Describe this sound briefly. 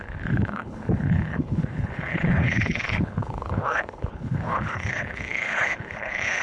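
A chorus of many frogs calling, with overlapping repeated croaking cries.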